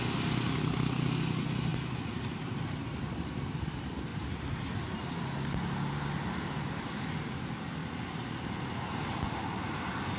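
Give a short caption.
Steady road-traffic noise from vehicles on the bend: a low engine hum from motorcycles and an approaching coach under a constant rush of road noise. It is broken by two short clicks.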